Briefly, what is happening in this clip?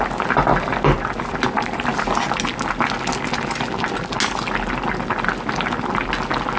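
A pot of thick kimchi soup with rice and flour dumplings bubbling at a boil over lowered heat: a dense crackle of small bubble pops.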